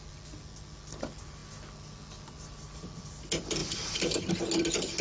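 Hand pump drill with a flywheel, pumped up and down to bore and cone the rivet holes in a nickel-silver knife crossguard: a fast, dense rattling and scraping that starts about three and a half seconds in. Before it there is only faint room tone and one light tap.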